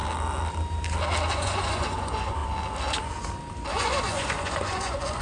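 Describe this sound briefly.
Electric motors and gearboxes of small RC crawler trucks whining as they crawl over dirt and rocks, with a steady high whine throughout.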